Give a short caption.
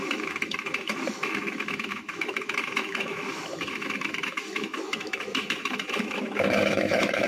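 Electric drip coffee maker brewing, a steady hissing and sputtering as the water heats and passes through.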